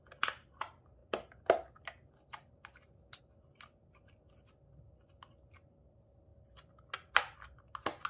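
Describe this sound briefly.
Hands handling slime and a round plastic compartment container of slime: scattered clicks and crackles from the plastic and the slime, coming in a few short clusters, over a faint steady hum.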